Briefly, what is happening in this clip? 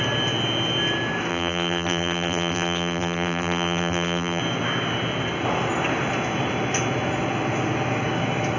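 Machinery running with a steady loud rumble and hum.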